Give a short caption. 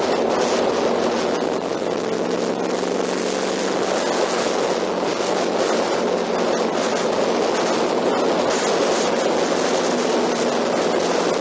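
Honda NC700's parallel-twin engine running steadily at expressway cruising speed, heard from the motorcycle itself, with heavy wind rushing over the microphone.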